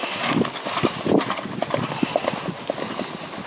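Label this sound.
horse hooves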